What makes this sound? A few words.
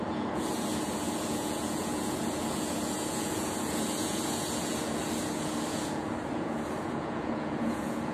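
ambient noise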